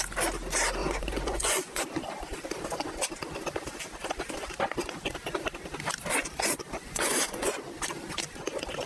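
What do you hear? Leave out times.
Close-up mouth sounds of chewing soft, floss-topped bread: wet smacks and clicks, with light crackles from plastic gloves tearing the bun.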